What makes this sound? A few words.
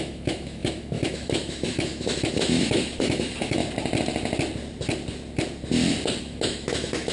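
paintball marker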